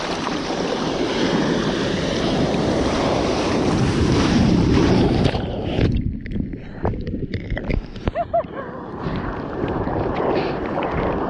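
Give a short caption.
Sea water sloshing and splashing around a bodyboard as the rider paddles through the swell, with wind buffeting the microphone.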